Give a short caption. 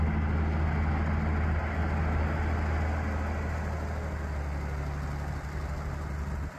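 John Deere 8400 tractor's six-cylinder turbo diesel engine running as the tractor drives past with a steady low hum.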